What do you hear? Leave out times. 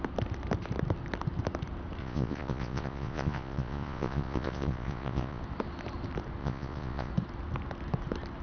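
Heavy rain falling.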